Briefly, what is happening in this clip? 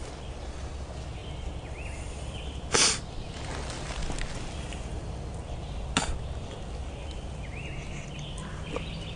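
Woodland ambience: small birds chirping now and then over a steady low rumble, with several sharp clicks spread through it.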